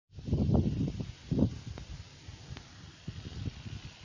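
Wind buffeting the microphone in irregular low gusts, strongest in the first second and a half, over a faint steady outdoor hiss.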